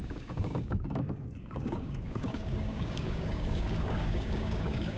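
A few knocks and clunks on a fishing kayak, then from about two seconds in the kayak is under way: a steady rush of water along the hull with a faint, even hum from its electric motor.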